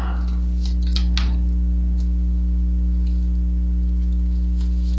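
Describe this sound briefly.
Oracle cards being handled and dealt onto a tabletop, heard as a few faint clicks and soft slides over a steady low hum.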